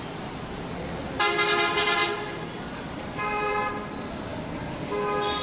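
Ashok Leyland sleeper bus's horn sounding three blasts over traffic noise: the loudest, lasting about a second, comes a second in, a shorter one comes near the middle, and a third starts near the end.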